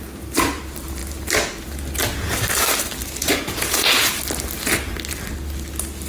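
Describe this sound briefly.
Hands squishing, stretching and pulling apart thick slime studded with foam beads, giving irregular crackles, pops and sticky tearing sounds, busier in two stretches with a quieter spell between.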